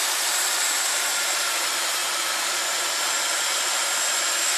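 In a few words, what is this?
electric motor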